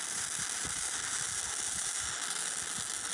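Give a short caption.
Wire-feed welding arc running a bead along a steel seam of a shipping-container roof: a steady crackling sizzle.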